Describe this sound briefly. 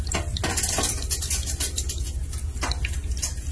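Small water fountain trickling and dripping into its dish, with many short scattered ticks over a steady low hum.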